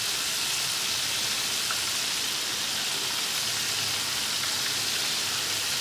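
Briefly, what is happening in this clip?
Chicken strips deep-frying in hot oil in a turkey-fryer pot: a steady sizzle.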